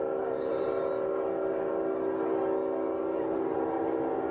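A long, steady horn blast sounding one held chord of several tones.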